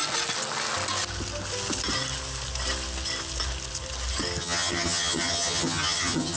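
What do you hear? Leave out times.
Eggs sizzling in hot oil on a wide steel griddle (tawa), with a metal spatula scraping and clicking on the pan as the eggs are broken up and stirred.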